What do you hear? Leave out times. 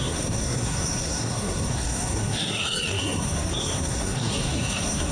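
Tropical forest ambience: continuous high-pitched insect buzzing in two steady tones.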